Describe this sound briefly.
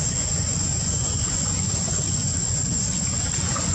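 Steady high-pitched drone of insects, with a low steady rumble underneath and a few faint clicks.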